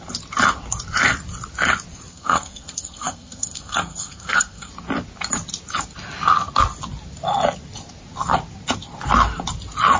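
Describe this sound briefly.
Close-up chewing of a mouthful of wet white chalk: irregular crunching and crackling clicks, a few louder than the rest.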